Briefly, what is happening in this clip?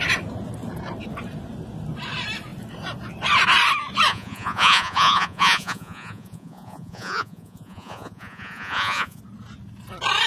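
A flock of blue-and-gold macaws squawking, harsh calls coming in short irregular bursts one after another.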